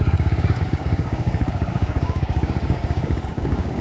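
Loaded freight train passing close by, its wagons giving a steady low rumble with a fast, even clatter.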